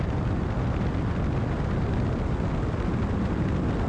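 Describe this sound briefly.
Beechcraft Bonanza S35's six-cylinder piston engine and propeller running at high power during the takeoff roll, a steady, loud drone. It is heard from outside, under the wing, with a heavy low rumble of wind and rolling wheels over it.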